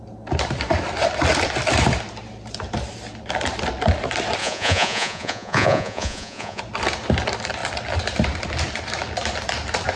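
Wrapping paper crinkling and rustling as it is folded around a parcel, with many small clicks and taps. It starts about half a second in, and the loudest crackle comes about six seconds in.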